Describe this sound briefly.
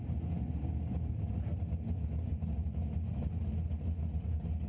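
Vehicle's engine and exhaust idling, heard from a camera mounted under the car by the rear axle: a steady low drone.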